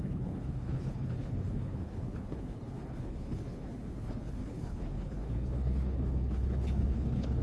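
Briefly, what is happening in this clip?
Car running along a road, a steady low engine and road rumble that swells a few times.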